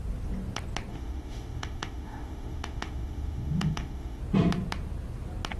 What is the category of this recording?
Sound effects > Objects / House appliances